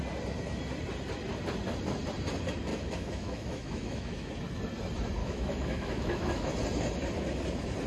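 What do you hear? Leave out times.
Cars of a manifest freight train rolling past: a steady rumble of steel wheels on rail with the clickety-clack of wheels over the rail joints.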